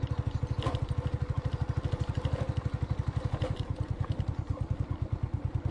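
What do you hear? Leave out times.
Vehicle engine running under way, with frequent knocks and rattles over it.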